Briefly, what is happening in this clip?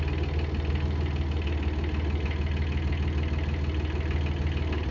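Kubota B7001 compact tractor's small diesel engine running steadily as the tractor drives slowly.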